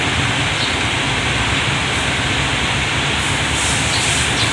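Steady background rumble and hiss at an even level, with no distinct events.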